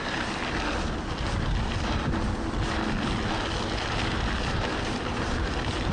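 Wind rumbling on the microphone over the steady noise of a mountain bike rolling along a trail.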